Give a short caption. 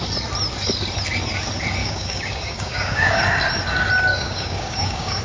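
Birds calling.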